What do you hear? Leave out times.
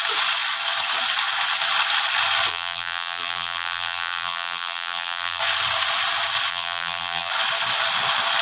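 Chilli and tomato sauce with chopped shallots, garlic and ginger sizzling in a hot wok with a steady hiss, while a metal spatula scrapes and stirs against the pan.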